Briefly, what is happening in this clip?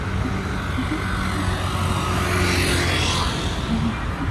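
Road traffic on a busy city street.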